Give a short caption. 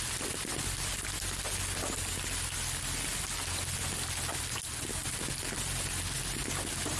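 Steady rain falling, an even hiss with many single drops ticking sharply close by, a few of them louder.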